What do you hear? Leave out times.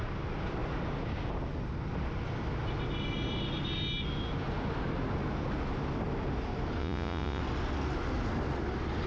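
Motorcycle riding through city traffic, heard from the rider's camera: steady engine and road noise with wind rushing over the microphone.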